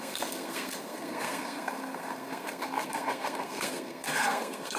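Pizza-cutter wheel rolling through a baked pizza's crust, giving a faint scratchy crunching with a few sharp clicks as the wheel meets the pan.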